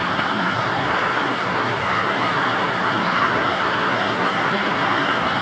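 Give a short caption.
Steady outdoor background noise, an even rushing hiss like wind or distant traffic.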